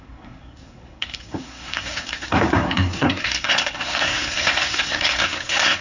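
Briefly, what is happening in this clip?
Peanuts being rubbed between the hands on a metal baking tray to strip their red skins.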